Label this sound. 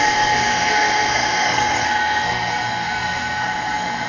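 computer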